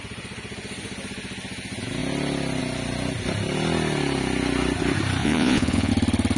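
Motorcycle engine running low at first, then revved repeatedly from about two seconds in, its pitch rising and falling, and getting loudest near the end as the bike is ridden up a steep off-road section.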